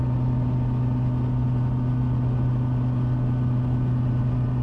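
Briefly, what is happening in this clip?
Kawasaki Versys 1000 SE's 1,043 cc liquid-cooled inline-four accelerating at full throttle, heard from the rider's seat.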